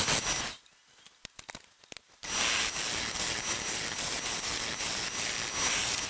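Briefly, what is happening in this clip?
Gouge cutting a spinning red mallee burl on a wood lathe.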